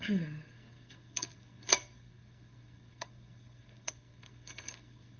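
Scattered light clicks and taps of makeup brushes and an eyeshadow palette being handled, the sharpest about one and a half seconds in, over a faint steady low hum.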